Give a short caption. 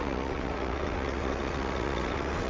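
The diesel engine of a MAN F90 35.372 8x8 truck running.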